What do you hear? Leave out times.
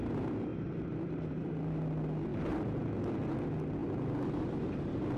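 Dirt-track race car's engine running hard at racing speed, heard onboard, its note shifting up and down as the car goes through the turns, with a few sharp ticks over it.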